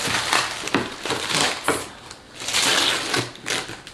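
Gift wrapping paper being torn open and crumpled by hand, in a run of irregular ripping and crinkling bursts.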